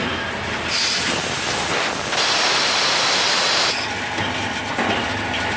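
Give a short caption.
Automatic gate valve cap and body machining machine running.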